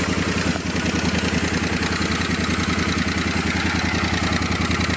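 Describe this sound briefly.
Triumph Bonneville T100's liquid-cooled 900 cc parallel-twin engine idling steadily after a start, breathing through the stock Triumph Scrambler 900 twin high-level silencers, a factory exhaust with a mild, not very loud note.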